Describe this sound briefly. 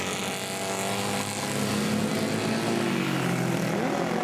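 Classic road-racing motorcycles running hard past one after another, their engines revving high, the pitch rising and falling again and again as the bikes brake, shift and accelerate through the corners.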